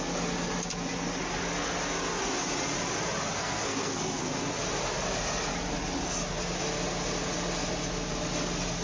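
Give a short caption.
Tub grinder grinding round hay bales, with a steady loud machine drone and a constant low hum. A few faint sharp ticks are heard.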